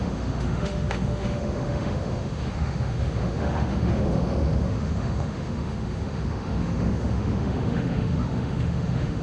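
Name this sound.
voices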